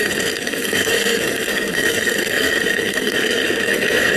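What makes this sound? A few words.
welding arc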